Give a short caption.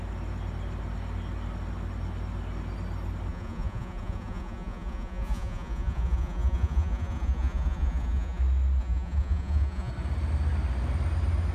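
Amtrak Pacific Surfliner train standing at the platform with its diesel engine running: a steady low rumble.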